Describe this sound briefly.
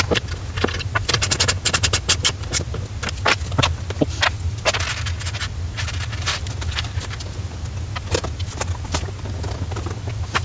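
Small steel bolts, nuts and ring terminals clinking and rattling as they are handled and threaded together. There are several short runs of rapid ratchet-wrench clicks as the nuts are tightened, over a steady low hum.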